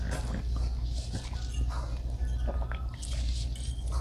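Close-up chewing and mouth sounds of a person eating a tender bite of tandoori chicken tikka, with small scattered clicks, over a steady low room hum.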